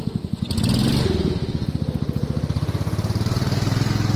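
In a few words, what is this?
riding mower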